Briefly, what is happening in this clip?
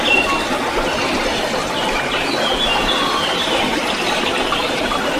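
Birds chirping and singing in bursts over a steady rush of flowing water.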